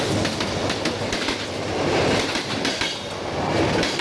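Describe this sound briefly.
Passenger train passing close by behind a GM class 65 diesel-electric locomotive.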